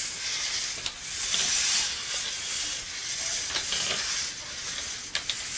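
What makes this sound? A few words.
servo motor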